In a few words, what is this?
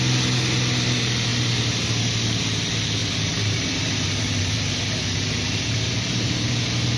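tractor engine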